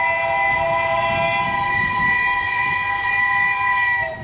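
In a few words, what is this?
steam whistle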